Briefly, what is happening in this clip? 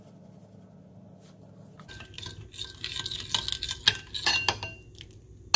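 Long-handled metal spoon stirring sauce in a glass mixing bowl, clinking and scraping against the glass with a short ringing after each strike.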